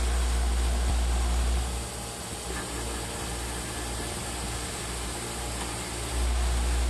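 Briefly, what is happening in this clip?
ZYJ-620 cable clip and nail assembly machine running, its vibratory bowl feeders giving a steady mechanical hum.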